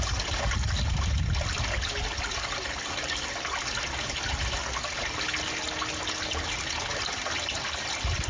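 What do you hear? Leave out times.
Steady trickling and splashing of water running into a koi pond, with a few low rumbles.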